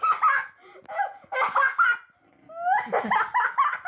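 A boy and a man laughing hard in three loud bursts, the boy's laughter high and rising.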